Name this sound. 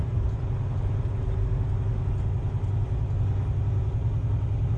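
truck engine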